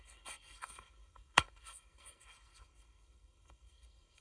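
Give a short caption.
Leather knife sheath being handled: soft rubbing of the leather, a few small clicks.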